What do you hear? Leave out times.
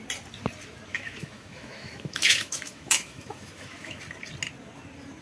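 Handfuls of wet, washed red lentils being squeezed out by hand and dropped into a metal pot of water.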